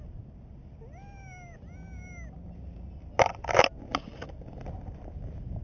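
Domestic cat meowing: the tail of one meow at the start, then two clear meows about half a second in. About three seconds in comes a quick cluster of loud, noisy scuffs, the loudest sound here, as the cat is handled into the bag.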